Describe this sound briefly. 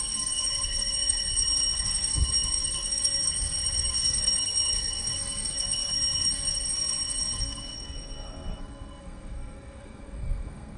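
Altar bells rung at the elevation of the consecrated host, marking the consecration.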